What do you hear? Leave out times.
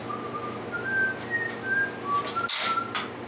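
A person whistling a tune of short notes that step up and down, with clicks and knocks of things being handled.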